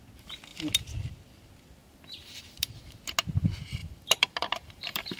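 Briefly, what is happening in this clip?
Irregular clicks and knocks of hand tools on a spark plug being tightened, with dull handling thumps in between.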